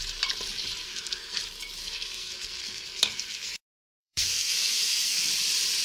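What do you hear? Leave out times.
Sliced onions and meat sizzling in oil in an Instant Pot's stainless steel inner pot, stirred now and then with a wooden spoon.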